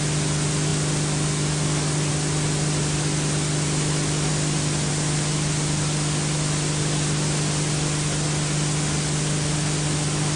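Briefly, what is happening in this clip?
Steady electrical hum and constant hiss, with no other sound: the empty soundtrack of a silent home-movie transfer.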